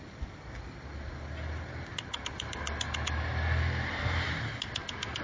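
Two quick runs of sharp mouth clicks, about nine clicks each, one after the other: a person imitating a house gecko's chirp to call the gecko.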